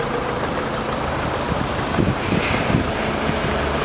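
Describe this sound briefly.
Steady low hum of an idling engine, with faint outdoor background noise and a few light ticks.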